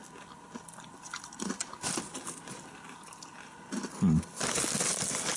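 Crunching and chewing of candied cinnamon popcorn, with scattered crisp crunches. Near the end comes about a second of loud crinkling as a hand rummages in the foil popcorn bag.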